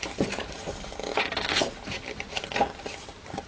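Glossy paper pages of an album pamphlet being handled and turned: a series of short rustles, crinkles and soft taps.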